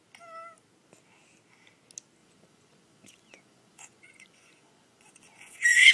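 A baby's short high-pitched coo about half a second in, a few soft clicks and taps, then a loud, high-pitched excited squeal near the end.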